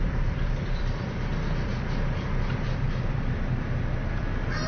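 A steady low rumble. Near the end, a rooster begins to crow.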